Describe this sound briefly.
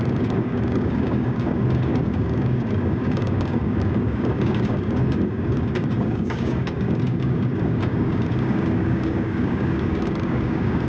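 Diesel railbus running along a branch line, heard from the driver's cab: a steady engine and running drone, with occasional clicks from the wheels over the track.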